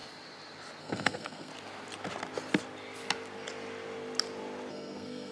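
Scattered wet clicks and smacks of someone eating with his hands: lips and mouth working on fried meat, and fingers picking at the food over a paper wrapping. About two and a half seconds in, a steady low hum with several tones starts up beneath it.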